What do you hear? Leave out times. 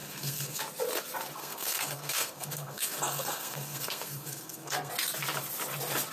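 Plastic packaging crinkling and rustling as a packet is handled.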